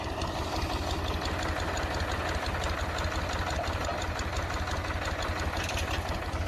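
Al-Ghazi 65-horsepower diesel tractor engine idling steadily with an even low pulse, left running to warm up before pulling a loaded trolley.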